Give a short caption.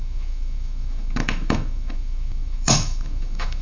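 LEGO Technic plastic pieces being handled and pressed together: scattered small clicks and snaps.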